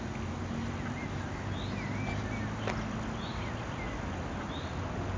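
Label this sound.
bird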